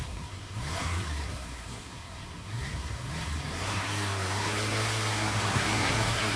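A car engine revving up and down a few times, then settling into a steady drone from about halfway through.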